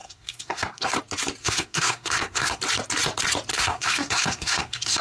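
A deck of oracle cards being shuffled by hand: a quick run of card flicks and slaps, several a second, starting about half a second in.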